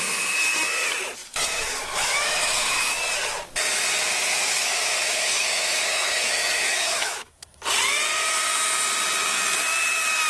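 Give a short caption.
Stihl MSA 161 T battery-powered chainsaw running with a steady electric whine as it cuts through shrub branches and trunk, the pitch sagging each time the chain bites into the wood.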